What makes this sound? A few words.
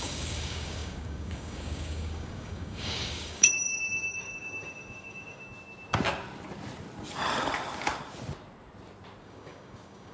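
bell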